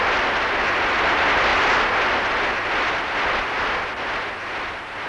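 A large audience in a congress hall applauding, a dense, steady ovation that fades near the end.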